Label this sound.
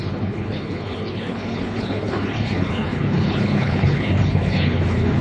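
traffic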